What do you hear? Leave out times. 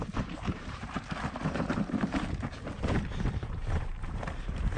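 Road bike's 30 mm tyres crunching over loose stones on a rocky dirt track, with the bike rattling and clattering over the rocks and wind buffeting the microphone.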